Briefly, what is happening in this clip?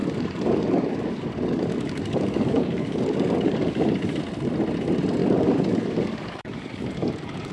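A two-wheel walking tractor's single-cylinder diesel engine running hard under heavy load, straining to drag a loaded trailer that is stuck in mud.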